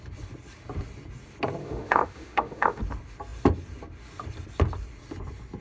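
Foosball table in play: a string of irregular hard clacks and knocks from the ball striking the plastic players, rods and walls, some with a short ringing tail.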